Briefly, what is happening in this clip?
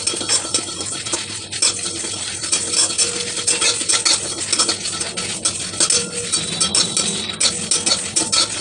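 Metal spatula scraping and stirring whole spices (fenugreek, fennel, ajwain, cumin and mustard seeds with dried red chillies) around a dry metal kadai as they roast over a low gas flame. It makes a continuous run of irregular scrapes and clicks.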